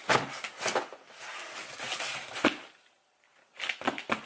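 Knocks and scraping from a cardboard shoebox being handled. Near the end comes a quick run of taps as fingertips drum on the box lid.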